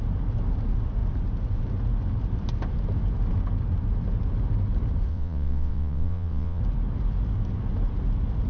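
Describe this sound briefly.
Steady low rumble of a car's engine and tyres on a wet road, heard from inside the cabin while driving.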